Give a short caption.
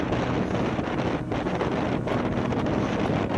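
Wind buffeting the microphone of a handlebar-mounted camera on a road bike at about 37 km/h: a loud, steady rush.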